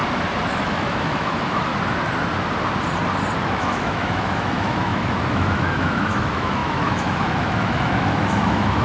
Parc Louise-Marie, Namur, Belgique - Windy day park ambience near the pond
Ducks, seagulls, sirens.
Tech Note : Sony PCM-D100 internal microphones, wide position.